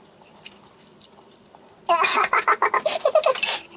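A woman's voice vocalising for about two seconds, muffled by a mouthful of food, after a couple of seconds of near silence broken only by faint clicks.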